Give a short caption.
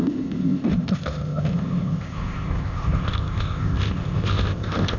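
A bike ridden over concrete and asphalt paths: a steady rumble of tyres and wind on the microphone, with scattered clicks and rattles as it rolls over cracks and joints. It opens with a short rising whine.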